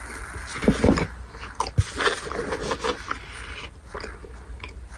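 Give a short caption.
Close-up chewing of a mouthful of scented cornstarch: soft crunching and crackling, with scattered sharper crunches.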